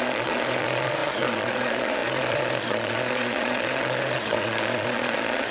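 M35A2 deuce-and-a-half's multifuel diesel engine working hard under throttle as the six-wheel truck crawls up out of a muddy rut, a steady loud note that shifts slightly in pitch every second or so.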